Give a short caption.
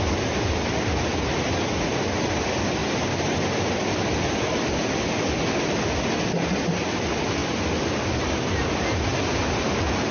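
Shallow river rapids: white water rushing steadily over rocks.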